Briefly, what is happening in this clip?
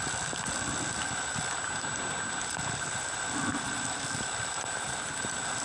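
Water sloshing around a camera held just under the sea surface.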